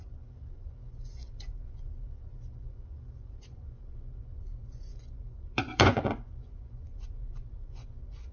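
Scissors snipping with light clicks and rustles of paper and fabric being handled, and one louder clunk about five and a half seconds in.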